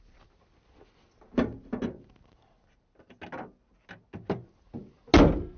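The bonnet of an Isuzu D-Max ute slammed shut with one loud thump about five seconds in, after a few lighter knocks and scuffs as it is handled and lowered.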